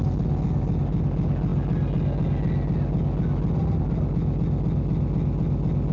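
Speedcore DJ set played loud over a club sound system: a very fast kick-drum beat so rapid it runs together into a dense, steady low pulse.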